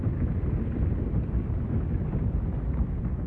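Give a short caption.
Loud, continuous deep rumbling noise.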